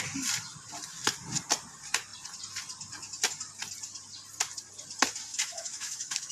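A skipping rope slapping the dirt ground over and over, in a rough rhythm of about two slaps a second.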